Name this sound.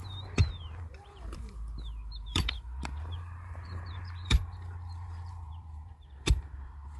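pickaxe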